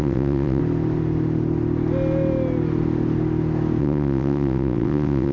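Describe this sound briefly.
Small boat's engine running steadily at cruising speed, a low even drone with several steady tones.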